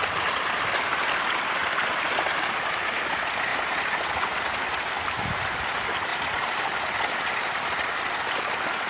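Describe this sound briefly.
A dense mass of farmed catfish thrashing and splashing at the pond surface in a feeding frenzy, a steady, unbroken churning of water.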